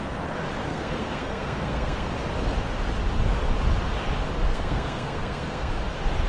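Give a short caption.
Boeing 777 twin-jet climbing out just after takeoff: a steady, broad engine roar.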